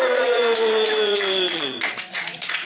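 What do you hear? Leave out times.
A group of people clapping, with a voice giving two long falling cheers.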